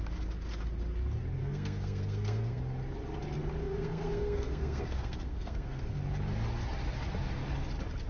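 Off-road 4x4's engine heard from inside the cab as it drives along a muddy, rutted track, revving up and easing off several times, with scattered clicks and knocks.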